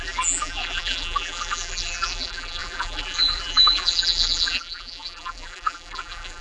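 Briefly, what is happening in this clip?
Birds chirping and trilling over a faint steady background.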